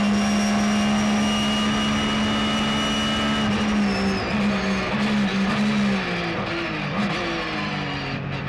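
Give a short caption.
Porsche 911 GT3 R race car's 4.0-litre flat-six engine heard from inside the car at high revs, shifting up through the gears.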